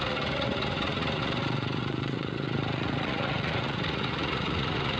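Light dump truck's diesel engine running under load as it drives over a gravel pile, its note growing louder about a second in and easing off after about three seconds.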